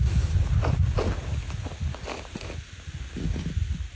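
A hand-held stone pounding plant stems against a flat stone slab, crushing a desert plant to make soap: a run of dull knocks that thin out and fade after about two seconds, over a low steady rumble.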